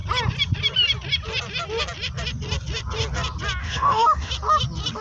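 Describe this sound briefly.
Flock of Canada geese honking.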